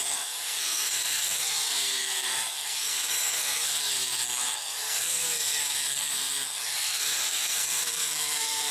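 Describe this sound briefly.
Electric grinder working the steel of a machete blade in repeated passes.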